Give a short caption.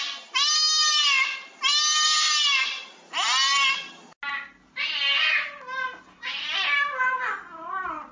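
Cats meowing and yowling loudly in distress while held for injections.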